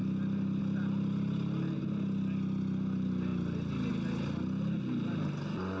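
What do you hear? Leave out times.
Rally car engine heard from inside the cabin, driven hard. Its pitch climbs and falls back sharply at the gear changes, several times.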